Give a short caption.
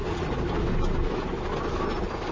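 Heavy truck's diesel engine and road noise heard from inside the cab while driving, a steady low drone.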